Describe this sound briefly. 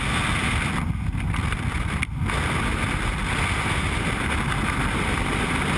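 Loud, steady rush of freefall wind buffeting the camera's microphone during a skydive.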